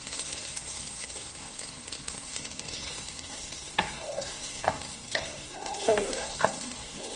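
Sliced onion and ginger sizzling in oil in a pot while a wooden spoon stirs them, with scattered taps and scrapes of the spoon against the pot.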